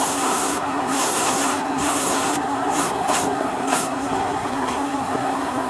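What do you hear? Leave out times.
Airbrush hissing as it sprays paint onto a plastic model kit, cutting out briefly several times between passes. Under it runs the steady hum of a spray booth's extractor fan.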